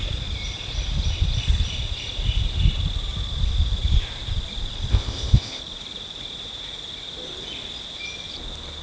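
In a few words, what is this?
insects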